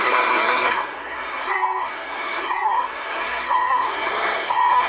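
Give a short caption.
Shortwave static and hiss from an Icom IC-R8500 receiver in AM mode as it is tuned across the 3 MHz band.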